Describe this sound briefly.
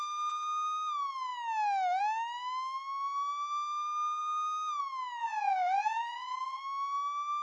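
Police siren wailing.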